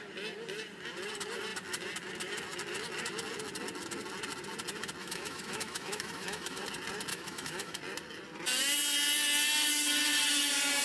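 Two-stroke snowmobile engines running with wavering engine notes. About three-quarters of the way through, the sound switches abruptly to a louder single engine held at steady high revs.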